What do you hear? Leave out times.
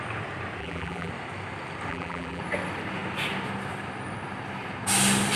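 Mercedes-Benz coach's diesel engine running at low speed as the bus manoeuvres, a steady drone.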